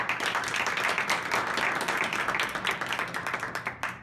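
A small audience applauding, with dense clapping that thins to a few last single claps near the end.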